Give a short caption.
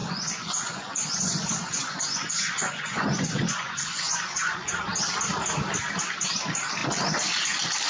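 Baby macaque giving thin squeaks and whimpers while rooting at its mother's chest for milk, the sound of a hungry infant. A fast, even, high-pitched pulsing runs underneath throughout.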